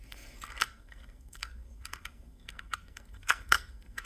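Chewing of hard, sugar-glazed cherry gummy candies, heard as a string of short crisp crunches and clicks. The loudest pair comes about three and a half seconds in.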